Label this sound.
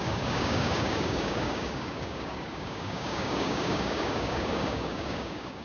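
sea waves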